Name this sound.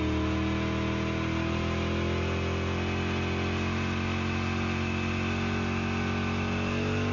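car burnout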